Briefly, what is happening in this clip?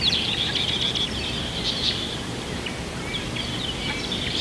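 Several wild birds calling at once.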